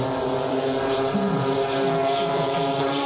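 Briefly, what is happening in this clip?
Propeller engines of radio-controlled model Douglas Skyraider warbirds flying in formation.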